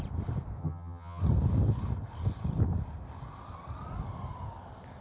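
Electric motor of a WLtoys 144001 RC buggy whining as it drives, the pitch rising and falling as it speeds up and slows down. Low rumbling gusts of wind on the microphone, loudest about a second in.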